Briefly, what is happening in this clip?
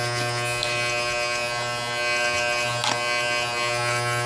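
Small electric hair clipper buzzing steadily as it tapers the hair at the back of the neck.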